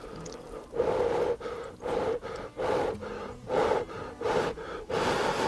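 A person slurping instant cup noodles in a quick series of short pulls, about seven in five seconds, starting about a second in.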